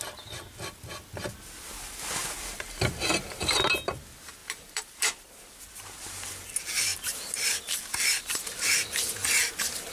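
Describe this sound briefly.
Irregular metal clicks, taps and scraping as a steel pin punch and the HW80 air rifle's steel compression tube are handled in a spring compressor.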